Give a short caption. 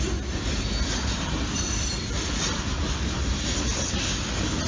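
Freight train cars rolling past close by: a steady heavy rumble of steel wheels on rail.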